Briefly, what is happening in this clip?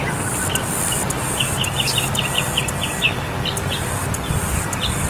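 Birds chirping in quick series of short calls and insects buzzing in a high, pulsing hiss, over a faint low drone.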